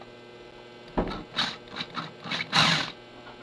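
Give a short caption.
Homemade 24-volt geared mini drill press running, its step drill bit cutting into a metal washer.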